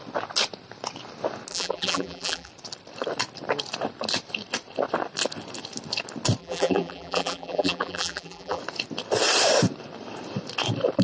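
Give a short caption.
Close-miked eating of chicken curry and rice by hand.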